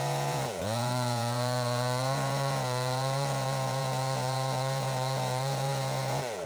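Chainsaw engine running steadily at high revs, its pitch dipping sharply and recovering twice, about half a second in and again near the end.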